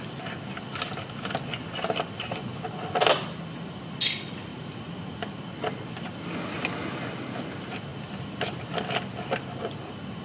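Small screwdriver working screws at the rear of an SCX24 scale RC crawler: faint, scattered small clicks and scrapes, with one sharper click about three and a half seconds in.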